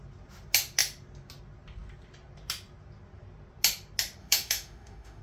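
Torque wrench clicking on a cylinder head bolt of a Ford 428 FE V8: sharp metallic clicks, a pair about a second in, a single one near the middle and a quick run of four near the end.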